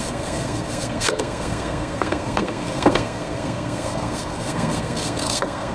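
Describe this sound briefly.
Knife cutting fruit on a cutting board.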